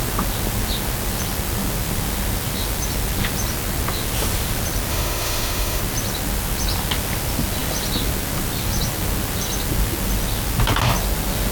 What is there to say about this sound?
Soundscapes > Urban
creaky floor in NZ motel